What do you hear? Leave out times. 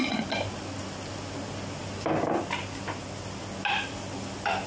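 Kitchen utensils and cookware clinking and knocking in several short bursts.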